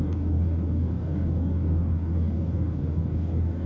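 Steady low rumble of a Boeing 737-900's cabin in flight: its CFM56 engines and the airflow over the fuselage, heard from inside at a window seat over the wing.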